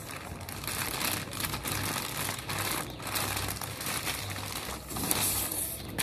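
Clear plastic packaging bag crinkling and crackling as it is pulled and worked off a toy robot by hand.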